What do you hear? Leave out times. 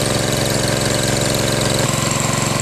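Small petrol engine on a water pump being pull-started.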